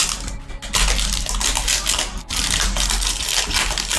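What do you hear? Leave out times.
Foil wrapper of a Panini Illusions trading-card pack crinkling and tearing as it is ripped open by hand, a dense crackle of small snaps coming in several bursts.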